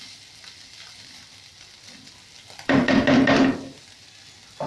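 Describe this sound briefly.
Chicken and green capsicum sizzling faintly in a non-stick frying pan, stirred with a slotted spatula.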